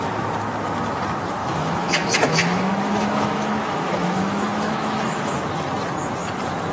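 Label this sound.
bird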